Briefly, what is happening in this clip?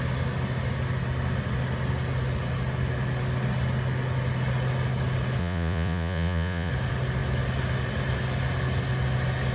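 Heavy diesel engine of a farm vehicle running steadily at a constant speed, a low even drone heard from inside the cab.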